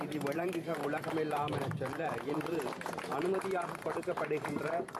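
Voices of people in a crowd talking, with a steady low hum underneath.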